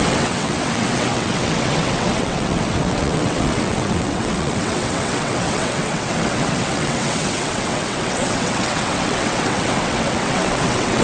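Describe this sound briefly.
Sea surf washing against a rocky shore.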